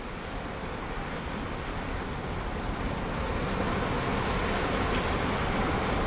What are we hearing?
Soundscapes > Nature
Beach, waves rolling in across stereo field, close lapping waves, occasional gulls flying to and from distant cliffs
Standing perpendicular to shoreline with the waves going left to right. Recorded with: Tascam DR-05x, no processing.
beach, beachscape, coast, ocean, scotland, sea, seascape, seaside, shore, stranaer, waves